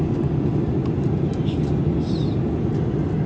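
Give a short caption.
Steady cabin noise of a Boeing 787-8 airliner in flight: a deep, even rush, with faint clicks now and then.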